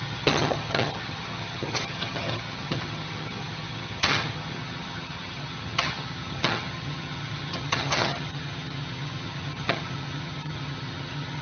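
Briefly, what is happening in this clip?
Metal parts of a 4T40E automatic transmission knocking and clinking against each other and the workbench as they are handled, about a dozen sharp knocks at irregular intervals. Under them runs a steady low engine hum, as from a vehicle idling after being started just before.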